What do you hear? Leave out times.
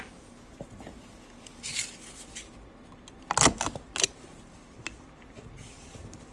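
Handling sounds from opening a plastic bottle of 3D-printing resin: a few light clicks as the screw cap is turned off, a short rustle around the foil seal.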